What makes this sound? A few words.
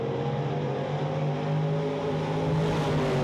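monster truck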